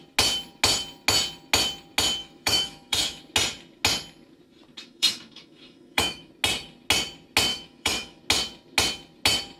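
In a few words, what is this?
hammer on anvil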